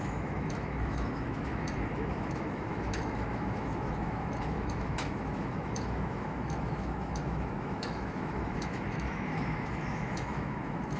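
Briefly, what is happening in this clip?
Rain shower: a steady, soft hiss of rain.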